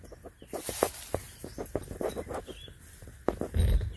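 A run of short turkey clucks, several a second. A loud low rumble comes in near the end.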